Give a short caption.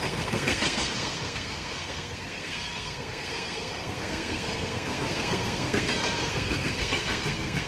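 Freight train's tank cars and covered hoppers rolling past close by, steel wheels running on the rails in a continuous rush of noise that swells and eases as the cars go by.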